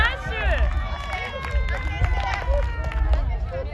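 A small group of women cheering and shouting in excitement as a penalty kick goes in: a burst of high-pitched yells at the start, then one long drawn-out cheer.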